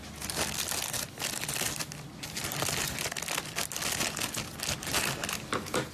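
Thin plastic packaging film crinkling as it is cut open with scissors and pulled apart, in irregular crackles.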